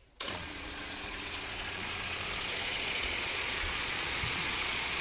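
Electric-motor-driven HTP high-pressure cleaning pump switches on abruptly about half a second in and runs steadily with a hum, with a high hiss of pressurised water spray that grows a little stronger.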